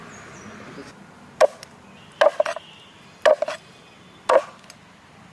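A blade chopping a duck carcass into pieces on a wooden chopping board: five sharp chops about a second apart, some with a quick lighter follow-up strike.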